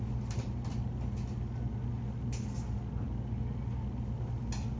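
Steady low hum with a few faint clicks and rattles.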